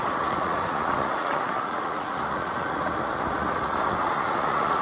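Daelim Witty 100 scooter under way: a steady blend of its small engine, wind and road noise, with some rattling from the underside.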